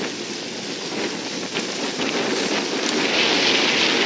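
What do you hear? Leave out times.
Water rushing and splashing over choppy sea, with wind buffeting the microphone.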